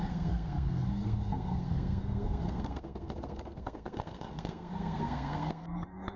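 Two car engines, a turbocharged Fiat X1/9 and a Honda Civic, revving at a drag-race start line, their engine notes wavering up and down as the revs are held. Near the end they launch and the engine notes rise as the cars pull away.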